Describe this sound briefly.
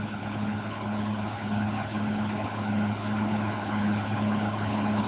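Caterpillar D6R XL crawler dozer's diesel engine running steadily under load while pushing soil, with a thin high whine above the engine note.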